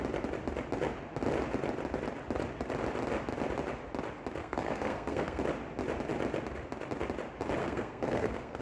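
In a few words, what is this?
fireworks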